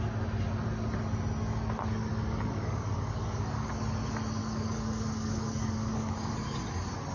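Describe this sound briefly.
A steady low hum over an even hiss.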